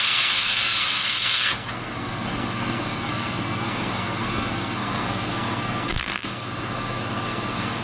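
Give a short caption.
MIG welder tacking a round steel patch into a shaved door-handle hole in a car door.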